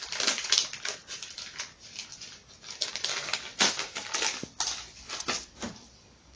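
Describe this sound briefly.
Crinkling and rustling of a baby-wipe packet and a disposable diaper being handled.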